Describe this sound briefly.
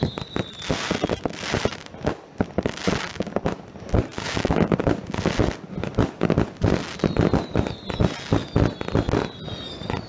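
Pronk Vuurwerk Back2Back Sound & Vision firework cakes firing: a dense run of shots and crackling bursts.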